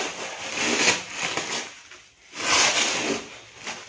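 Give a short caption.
Clear plastic wrapping crinkling and rustling as it is pulled off a parcel by hand, in several irregular bursts with short pauses between.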